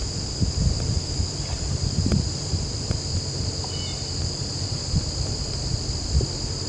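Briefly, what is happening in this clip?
Steady high-pitched buzzing of an insect chorus, over a low uneven rumble of wind on the microphone.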